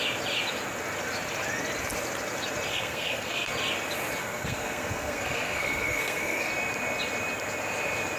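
A bird calling twice, each a quick series of about four notes, over quiet outdoor background noise; a faint steady high tone joins about halfway through.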